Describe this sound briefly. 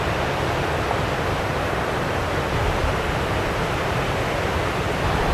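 Steady wind on the microphone, a soft even rushing with a low flutter.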